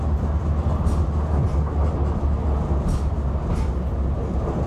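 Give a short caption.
Tram running along its rails, a steady low rumble of wheels on track with occasional short clicks.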